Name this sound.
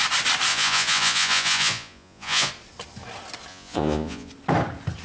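sanding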